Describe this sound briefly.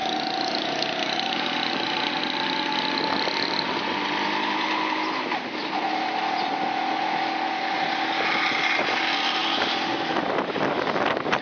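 Small vehicle's engine running while on the move through traffic, its note shifting and climbing with speed.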